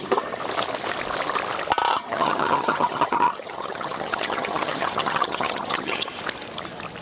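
Climbing perch and orange curry bubbling hard in an aluminium kadai, a dense crackle of bursting bubbles, with a sharp metal knock about one and a half seconds in as the lid comes off.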